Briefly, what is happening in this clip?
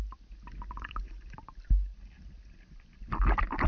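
Underwater sound through a GoPro's waterproof housing: low, muffled rumbling and thumping of water moving against the camera.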